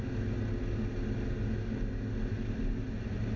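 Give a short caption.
A Scion FR-S's 2.0-litre flat-four boxer engine, heard from inside the cabin with tyre and wind noise, driven at speed on a circuit. Its note is loud and steady, rising and easing off several times as the car accelerates down the straights and slows for the corners.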